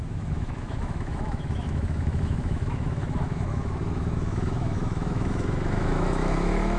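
Motorcycle engine running as the bike is ridden along a road, heard from the rider's camera. Near the end the engine note rises as it accelerates.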